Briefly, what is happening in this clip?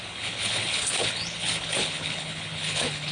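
Wire-mesh trap clicking and rattling as it is handled.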